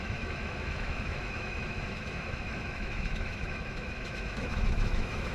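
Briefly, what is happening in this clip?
Engine of an open-frame off-road buggy running steadily while driving along a dirt track, with a low rough rumble from wind and the bumpy ground.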